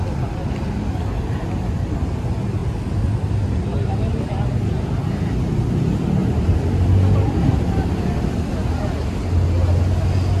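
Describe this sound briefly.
Busy city street ambience heard while walking: people talking around and car traffic.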